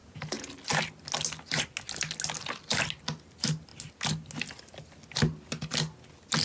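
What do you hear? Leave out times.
Slime being poked and squeezed by hand, making sharp wet pops and clicks as trapped air bursts.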